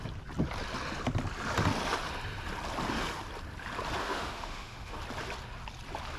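A person in waders wading through river water, legs swishing and splashing in uneven swells with each stride, over the flowing river.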